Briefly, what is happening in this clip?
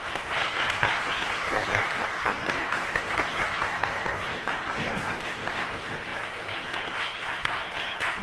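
Audience applauding, a dense, steady clapping.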